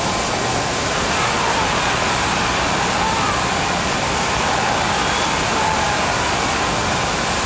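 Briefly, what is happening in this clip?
Steady crowd noise from a packed boxing arena, with a few faint shouts rising out of it, heard through an old broadcast recording.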